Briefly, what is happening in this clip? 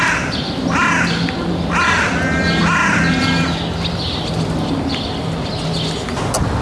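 Birds calling.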